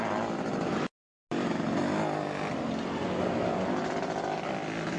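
Motocross sidecar outfits' engines running hard and revving as they race past. The sound cuts out completely for a split second about a second in, then the engines carry on.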